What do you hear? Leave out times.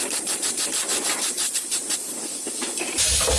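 Steady hissing with runs of rapid, evenly spaced ticking.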